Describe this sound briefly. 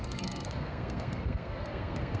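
Spinning reel clicking irregularly.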